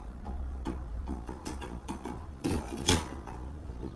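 Screwdrivers turning screws into a metal fire pit's ring and leg: an irregular run of small metal clicks and scrapes, with a louder clatter about three seconds in.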